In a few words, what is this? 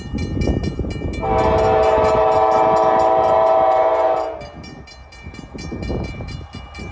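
train horn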